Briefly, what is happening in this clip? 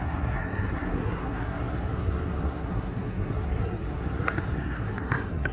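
Outdoor ambience.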